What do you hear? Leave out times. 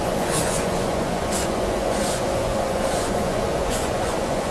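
Felt-tip marker drawing lines on paper.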